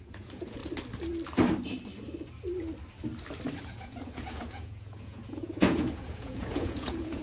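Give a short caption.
Pigeons cooing on and off, a continuous low warbling, over a steady low hum. A few sharp slaps or clicks cut through.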